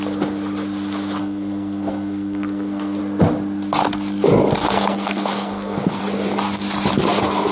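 A faint steady low hum, then from about three seconds in rustling and several knocks of a handheld camera being picked up and carried.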